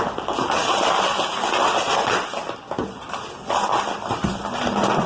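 Thin clear plastic bag crinkling as it is pulled off a foam handlebar pad and crumpled in the hands, with a brief lull about two and a half seconds in.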